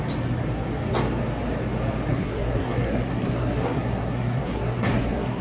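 Steady low background hum with a few light clicks and knocks, the loudest about five seconds in.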